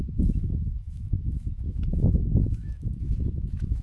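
Low, gusty rumble of wind buffeting the microphone, with irregular thumps.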